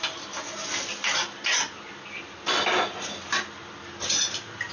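A spatula scraping and knocking against a steel plate and pan, about half a dozen separate clinks and scrapes at uneven intervals, loudest around the middle, as dry-roasted spices are moved out of the pan.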